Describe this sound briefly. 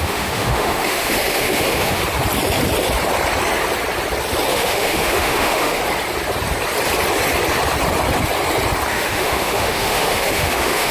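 Small waves washing up on a sandy beach in irregular surges, with wind buffeting the microphone.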